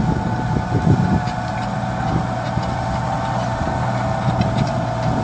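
Deutz-Fahr Agrotron 7250 TTV tractor's six-cylinder diesel engine running steadily under load while pulling a five-furrow mounted plough through the soil. A steady whine sits over the low engine rumble.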